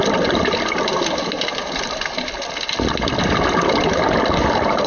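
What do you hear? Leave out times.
Underwater bubbling and rushing from a scuba diver's exhaled breath leaving the regulator. It comes in two long surges with a quieter stretch between.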